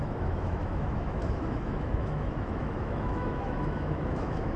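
Steady city street traffic noise: the low, even sound of cars running and passing on a busy road.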